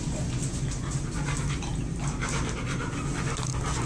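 A large dog panting at a food bowl.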